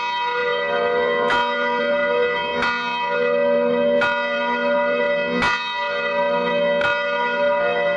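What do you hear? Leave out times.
A single swinging church bell tolling.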